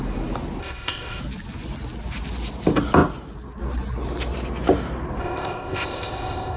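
Gloved hands handling a small motorcycle engine decompression valve: faint rubbing with a few sharp clicks, the loudest about two and a half seconds in and another about four and a half seconds in.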